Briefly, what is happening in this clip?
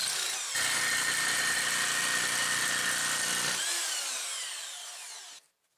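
Power nibbler cutter running and chewing through thin sheet metal.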